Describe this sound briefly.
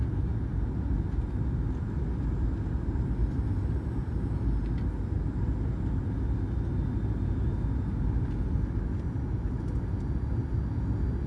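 Steady low cabin noise of a Boeing 737-800 on approach, the airflow over the fuselage and its CFM56-7B engines, heard from inside the passenger cabin.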